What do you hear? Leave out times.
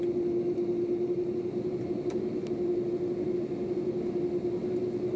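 Airbus A330-300 jet engines running at low taxi power, heard inside the passenger cabin.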